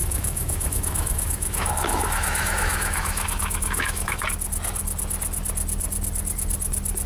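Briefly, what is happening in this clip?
Crickets chirping steadily over a low hum.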